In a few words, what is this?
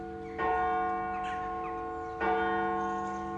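church bell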